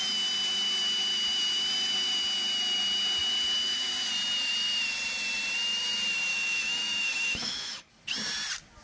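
Milwaukee M18 Fuel Gen 3 hammer drill running steadily as a 1-1/4 inch Hole Dozer hole saw cuts through a wooden board, with a high motor whine. About seven and a half seconds in it cuts off, then spins up again for about half a second.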